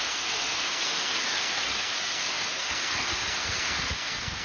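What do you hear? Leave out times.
Very strong rain pouring down in a steady, even rush.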